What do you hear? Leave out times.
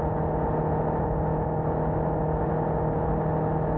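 Motorcycle engine running at a steady cruising speed, a constant droning note that holds the same pitch throughout, over the rush of wind and road noise.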